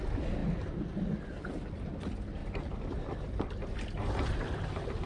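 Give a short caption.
Wind buffeting the microphone over the wash of sea water among shoreline rocks.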